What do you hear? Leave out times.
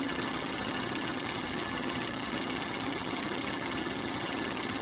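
Steady mechanical whir and hum that never changes, typical of an 8mm film projector running while silent home-movie film is transferred.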